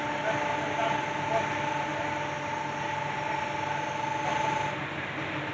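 Electric motor-driven hydraulic power pack running with a steady hum and whine as it works the crane's boom and grab. The higher whine stops about four and a half seconds in, leaving the lower hum running.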